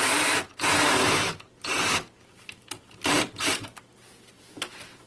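Cordless drill spinning a hole saw on an extension as it cuts through the wall, run in bursts on the trigger: two longer runs in the first second and a half, then a few short spurts, the last about four seconds in.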